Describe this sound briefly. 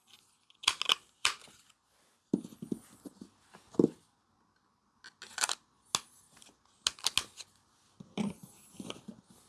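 Fixed-blade knives and their Kydex sheaths being handled: a run of sharp clicks and snaps.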